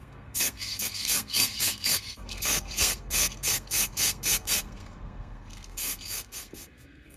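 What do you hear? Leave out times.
Aerosol spray-paint can worked in quick short bursts.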